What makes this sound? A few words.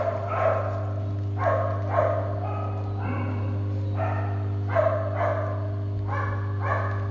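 dog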